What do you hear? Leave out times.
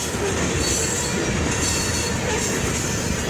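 Freight train of ethanol tank cars rolling past at close range: a steady rumble of steel wheels on the rails, with high wheel squeal coming and going.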